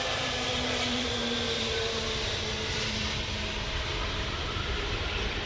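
Antonov An-124-100's four turbofan engines at takeoff power as the freighter lifts off the runway: a loud, steady rush of jet noise, with a whine that drops slightly in pitch over the first few seconds and then holds.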